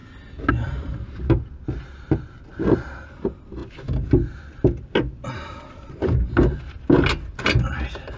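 Irregular knocks and clanks, about a dozen short sharp ones, as parts of a car's rear suspension and drive shaft are handled and worked into place by hand.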